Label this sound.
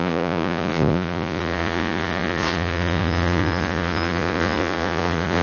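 car door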